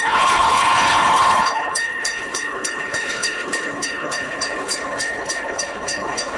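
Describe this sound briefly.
Diesel freight locomotive's chord air horn sounding four blasts.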